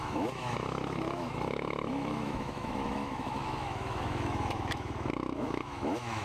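Dirt bike engine running hard, its pitch rising and falling again and again as the throttle is opened and closed.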